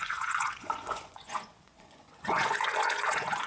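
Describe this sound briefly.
Central heating inhibitor liquid poured from a plastic bottle into a plastic funnel and running down through a pipe into a radiator.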